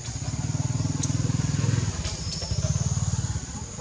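A low engine rumble with a rapid pulse, building for about two seconds, dipping briefly, then coming back and fading shortly before the end.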